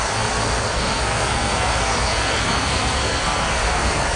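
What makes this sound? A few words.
cricket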